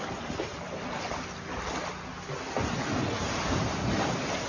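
Hurricane floodwater rushing and splashing, with wind buffeting the microphone.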